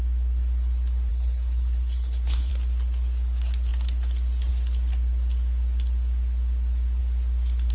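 A steady low electrical hum throughout, with scattered light clicks and crinkles from a paper fries bag being handled and fries eaten from it.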